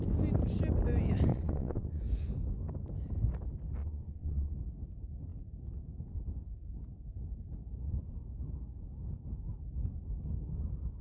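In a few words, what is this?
wind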